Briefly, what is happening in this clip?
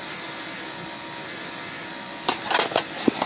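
Plastic DVD cases being handled and opened: scattered sharp clicks and snaps, with bursts of rustling.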